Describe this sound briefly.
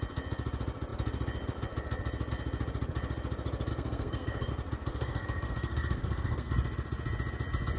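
Small gasoline engine of a Woodland Mills portable band sawmill running steadily, with a rough, rapid firing pulse.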